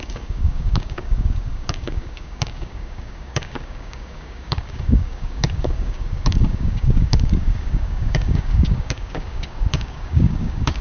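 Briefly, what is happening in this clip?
A football being juggled with the feet.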